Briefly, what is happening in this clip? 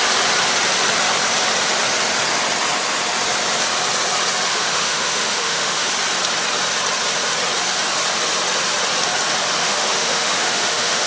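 Diesel engine of a Kubota KL270 half-crawler tractor running steadily under load as it pulls a Kobashi 3 m puddling harrow through a flooded rice paddy, the harrow churning the muddy water.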